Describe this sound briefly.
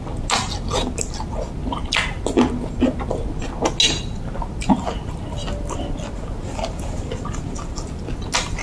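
A person chewing and eating spoonfuls of bamboo-shoot soup with vegetables.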